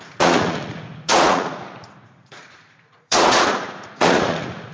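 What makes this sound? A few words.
pistol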